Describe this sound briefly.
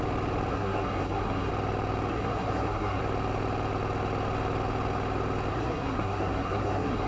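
Honda Rebel 1100 DCT's parallel-twin engine running at steady revs.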